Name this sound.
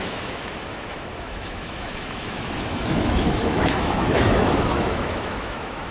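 sea waves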